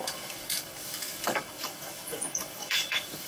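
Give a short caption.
Small clicks and clinks of tools, wire and a circuit board being handled while soldering: scattered sharp taps.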